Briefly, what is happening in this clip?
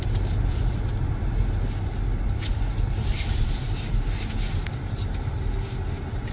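Hyundai Grandeur Hybrid driving through town: a steady low road and drivetrain rumble.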